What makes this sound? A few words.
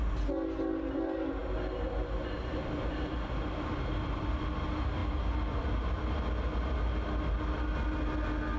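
freight train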